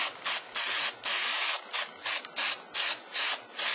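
Aerosol spray paint can hissing in a quick run of short bursts, about three a second, with one longer spray about a second in.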